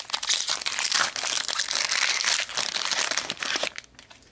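Foil trading-card pack wrapper crinkling as it is torn open and the cards are pulled out. The crackling is dense and loud, then stops about four seconds in.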